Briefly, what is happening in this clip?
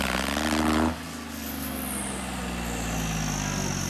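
John Deere tractor's diesel engine revving hard under load, its pitch wavering up and down.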